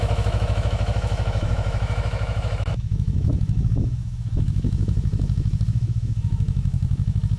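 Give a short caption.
Mahindra Jivo 245 compact tractor's two-cylinder diesel engine running steadily under load as it pulls a plough through the soil.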